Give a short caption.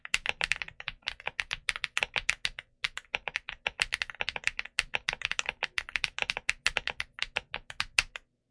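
Galaxy80 mechanical keyboard with Polar Panda tactile frankenswitches (Holy Panda housing and spring, Purple Panda stem) and MT3-profile keycaps being typed on.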